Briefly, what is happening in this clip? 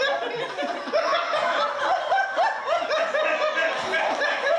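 Several people laughing and chuckling together, their laughs overlapping.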